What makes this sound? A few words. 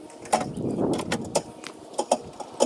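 power tool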